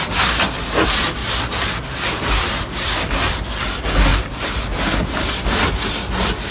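Stiff-bristled push broom scrubbing back and forth over plywood boat flooring, spreading a white liquid wood sealer: a continuous run of quick brushing strokes, several a second.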